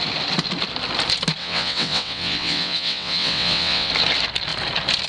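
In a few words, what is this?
boat engine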